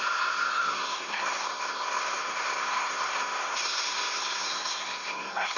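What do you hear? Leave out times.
A series of short woodworking sounds with abrupt cuts between them: power tools working wood.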